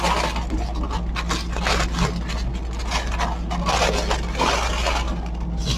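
Small plastic bags of diamond painting drills crinkling and rustling as they are handled, starting and stopping irregularly.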